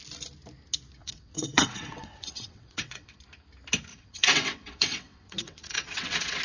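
Metal chain links jingling and clinking in irregular bursts, several clusters of rattling.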